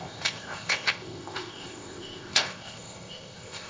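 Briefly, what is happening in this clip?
Several sharp clicks and knocks of a grilled mud clam shell against a china plate as its meat and broth are tipped out.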